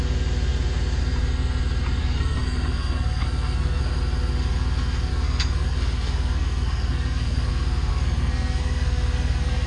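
Cat propane forklift's engine running steadily with a low rumble. A single sharp click comes about five seconds in.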